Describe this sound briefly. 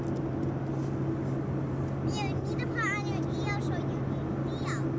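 Steady road and engine drone inside a moving car's cabin, with a low hum throughout.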